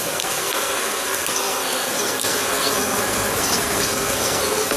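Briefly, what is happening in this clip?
Honey bees buzzing over an open hive: a steady hum of many bees. A few light clicks stand out.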